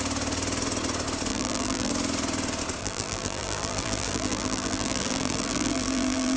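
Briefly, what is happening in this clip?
Enduro dirt bike engine running while the bike is ridden, its note dipping and picking up again several times as the throttle is eased off and opened.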